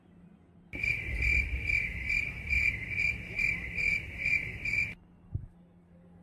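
A loud, high-pitched pulsing chirp, a little over two pulses a second, that starts abruptly about half a second in and cuts off just as suddenly about four seconds later, with a low rumble under it.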